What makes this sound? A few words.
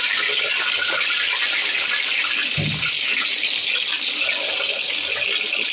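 frying oil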